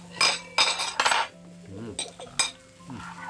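Metal fork and knife scraping and clinking on a ceramic plate while cutting a pancake, in several short bursts, the longest a scrape about half a second in.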